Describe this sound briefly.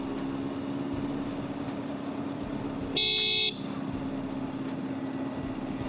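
Honda CBR650F's inline-four engine running steadily while cruising in sixth gear, with wind and road noise.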